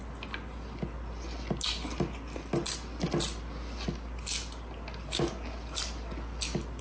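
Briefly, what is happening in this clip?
Close mouth sounds of eating by hand.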